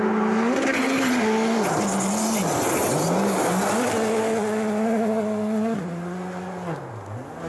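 Škoda Fabia R5 rally car's turbocharged four-cylinder engine at high revs, coming down a gravel stage and passing. The pitch drops and climbs again twice, about two and a half seconds in and near the end, as the driver lifts off and picks up again, and the sound fades a little as the car goes away.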